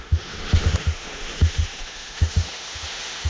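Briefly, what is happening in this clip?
Skis scraping and chattering over chopped-up packed snow on a downhill run, with wind rumbling on the microphone and occasional knocks from bumps.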